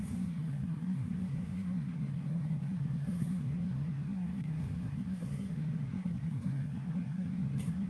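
Steady low droning hum with a faint hiss above it, unchanging throughout.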